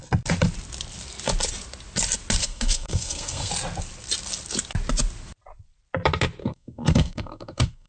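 Wet, sticky whole wheat ciabatta dough being stretched and folded by hand in a plastic tub: irregular squelches, slaps and sticky tearing sounds. After a short break, a plastic lid is pressed onto the tub with a quick run of sharp clicks and snaps.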